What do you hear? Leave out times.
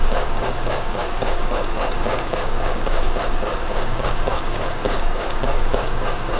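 Felt brush tip of a Pentel Sign Pen brush marker scrubbing back and forth on watercolor paper: a scratchy rustle of repeated strokes laying down a swatch.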